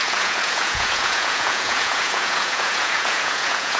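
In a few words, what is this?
audience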